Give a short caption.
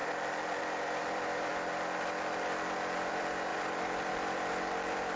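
Open-wheel race car's engine running hard on track.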